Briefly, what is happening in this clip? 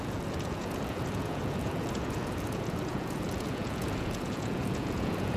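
Steady rain-like rushing noise from a meditation sound bed, with no tones or voice.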